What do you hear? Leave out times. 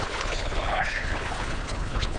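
Steady low hum of an idling boat engine under wind on the microphone, with several sharp knocks as people and gear come aboard a small fishing tender.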